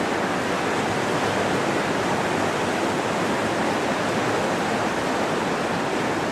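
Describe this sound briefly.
Sea surf washing steadily, an even rushing with no rhythm or engine beat in it.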